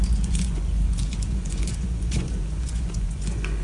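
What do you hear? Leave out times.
Small clicks and rustling of electrical wires being handled and a plastic twist-on wire connector being screwed onto them, with one sharp click as it begins. A steady low hum runs underneath.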